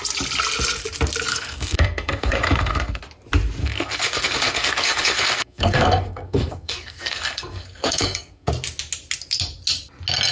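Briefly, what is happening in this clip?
Making a drink in a plastic cup on a stainless-steel kitchen counter: liquid pouring and sloshing.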